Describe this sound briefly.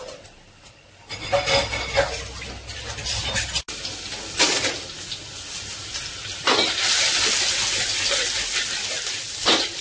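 Stir-frying in a wok: oil sizzling with minced garlic and later carrots and green beans, while a spatula scrapes and knocks against the wok.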